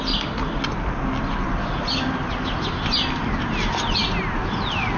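Small birds chirping: a string of short, high chirps that slide downward in pitch, several a second, over a steady outdoor hiss. A light click at the very start.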